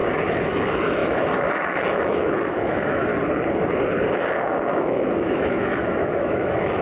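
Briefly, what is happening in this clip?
F-35A Lightning II's single Pratt & Whitney F135 turbofan running at takeoff thrust as the jet lifts off and climbs away: a steady rush of jet noise.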